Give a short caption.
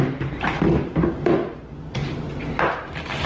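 Fast-food packaging being handled on a table: paper rustling with a few sharp knocks.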